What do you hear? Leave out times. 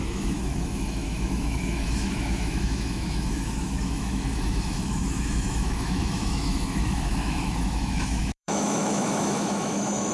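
Steady drone of a turboprop transport aircraft in flight, heard from inside the cabin: a constant propeller hum with a thin high whine.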